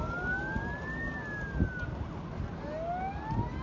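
Wailing siren, its pitch rising slowly for about a second and a half and then falling, with fainter overlapping siren glides, over a steady low rumble.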